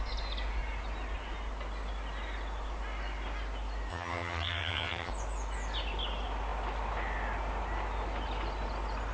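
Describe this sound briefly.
Birds calling on and off over a steady low rumble.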